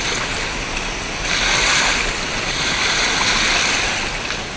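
Small lake waves lapping and washing against a sailboat hull and a rocky shore, a steady wash that swells about one and a half seconds in, with a faint click near the end.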